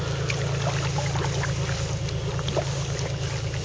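Kayak paddling on calm water: light splashes and drips from the double-bladed paddle, over a steady low hum.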